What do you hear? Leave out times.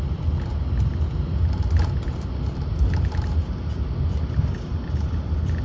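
Cabin noise inside an Embraer ERJ-145 taxiing: a steady low rumble from its rear-mounted Rolls-Royce AE 3007 turbofans and the wheels rolling over the taxiway.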